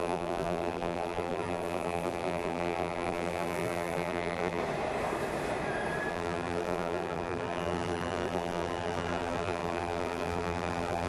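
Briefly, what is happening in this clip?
WMATA Metro train running on the rails: a steady, loud rumble of wheels and running gear.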